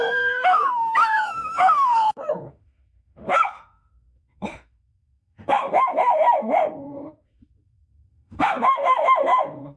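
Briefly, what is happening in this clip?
Miniature schnauzer barking.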